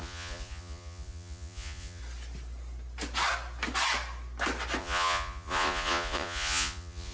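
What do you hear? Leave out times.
Hand rubbing and pressing Phillip Jeffries Abaca Mist grasscloth wallpaper into a wall corner.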